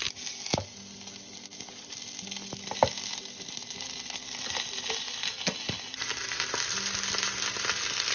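Beef short ribs sizzling in hot oil in an Instant Pot's stainless steel inner pot on high sauté, loud at first, quieter for a few seconds, then louder again toward the end as more ribs go in. A few sharp metal clicks come from the tongs against the pot.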